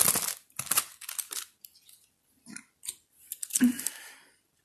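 Sheet of printer paper rustling and rubbing as it is handled and pressed flat by hand, in several short crackly bursts, the loudest about four seconds in.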